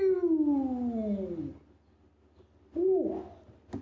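A man's drawn-out vocal exclamation, like a long "ooooh", sliding steadily down in pitch and fading out before two seconds in, followed about three seconds in by a brief rising-and-falling vocal sound.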